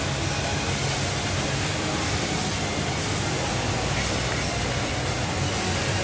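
A two-spindle CNC wood lathe and the woodworking machinery around it running: a steady, even rush of noise with a low hum underneath.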